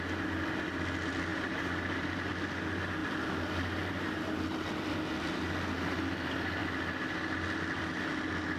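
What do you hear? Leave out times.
Caterpillar 385BL ME excavator's diesel engine running steadily as it digs and swings.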